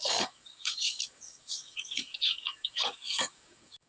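Joss paper sheets rustling and crackling in short, irregular crisp snaps as the folded pleats are pressed and adjusted by hand, faint.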